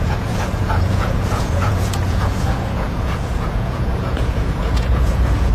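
A dog panting rhythmically, about three breaths a second, over a low rumble, with two sharp clicks, the louder one about four and a half seconds in.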